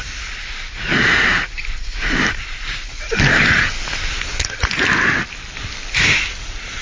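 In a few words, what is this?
water splashing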